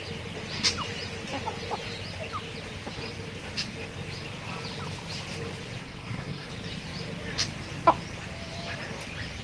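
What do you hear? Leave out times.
Chickens clucking softly now and then.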